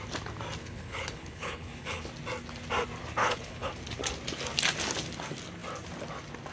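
A dog panting, in a run of short, irregular breaths.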